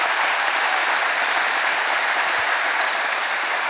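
Audience applauding steadily, a dense wash of clapping.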